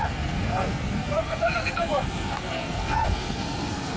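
Wind rumbling on the phone's microphone over beach surf, with a few faint, short distant voices now and then.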